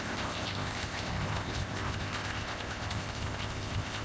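A Lego train passing close by: a low rumble from its motor and wheels on the plastic track that swells as it goes past, with faint scattered clicks, over steady hall noise.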